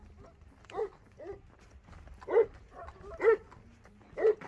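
A dog barking repeatedly, about six barks roughly a second apart, the loudest a little past the middle.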